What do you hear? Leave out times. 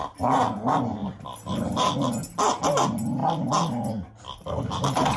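Boxer dog play-growling in repeated short bouts while mouthing and chewing a rubber toy.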